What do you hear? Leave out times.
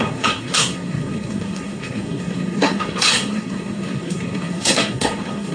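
A metal ladle scooping chickpeas from a stainless steel pot into a ceramic bowl: about seven sharp clinks of metal on pot and bowl at irregular intervals, over a steady low hum.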